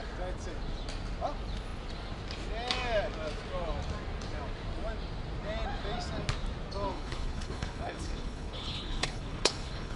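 Outdoor ambience: a steady low rumble with short rising-and-falling vocal sounds every second or so, and a sharp click near the end.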